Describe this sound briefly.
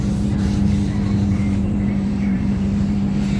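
A steady low mechanical hum with a constant tone, like a motor or engine running.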